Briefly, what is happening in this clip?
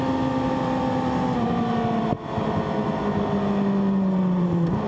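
Sport motorcycle's engine heard from on board at a track pace, with a steady hiss of wind rush.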